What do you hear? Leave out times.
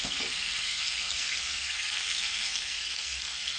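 Pork spare ribs sizzling steadily as they sear in hot oil in a pan.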